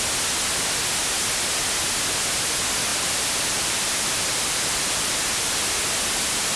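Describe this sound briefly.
Loud, steady hiss of static covering the whole sound track, unchanging, with no ball bounces, voices or other sounds standing out.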